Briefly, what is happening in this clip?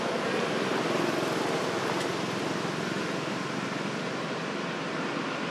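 Steady, even rushing noise of outdoor background ambience, with no distinct calls or knocks standing out.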